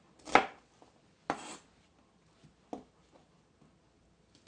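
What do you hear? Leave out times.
Kitchen knife chopping onions on a cutting board.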